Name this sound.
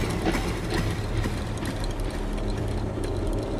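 rumble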